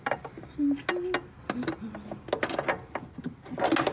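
Irregular small metallic clicks and taps as a bolt and hands work against the clutch master cylinder mount and the metal brake lines while lining up the mounting holes, with a louder knock near the end.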